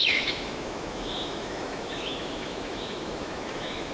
Aukštaitija National Park, Lithuania, on a bridge
a wooden bridge in the forest...the natural soundscape is disturbed by cars
Utena district municipality, Lithuania, 26 May